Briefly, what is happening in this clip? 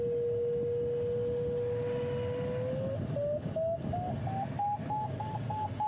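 Glider variometer audio.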